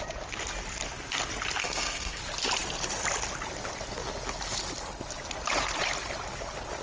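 A hoe chopping and scraping into wet mud in a flooded irrigation furrow, with three sharp strikes, the last and loudest near the end, over a steady wash of running irrigation water.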